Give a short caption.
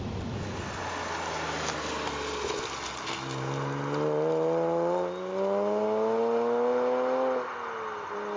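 BMW 335i's turbocharged straight-six through a stainless cat-back performance exhaust, accelerating hard.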